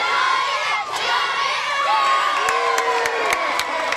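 Crowd of children and adults cheering and shouting, with scattered clapping joining in during the second half.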